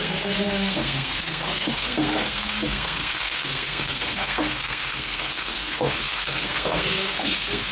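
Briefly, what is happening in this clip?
Meat and slabs of cheese sizzling steadily on a hot gas flat-top griddle.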